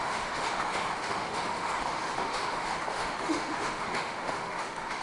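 An audience applauding: dense, steady clapping that tapers off near the end.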